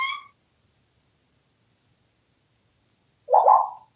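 African grey parrot calling twice: a short high whistled chirp just after the start, then a louder, lower call near the end.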